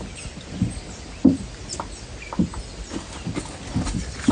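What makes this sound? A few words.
animal call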